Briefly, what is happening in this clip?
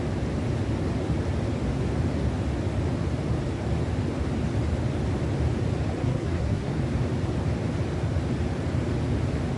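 Steady rush of river water, an even noise that holds without change.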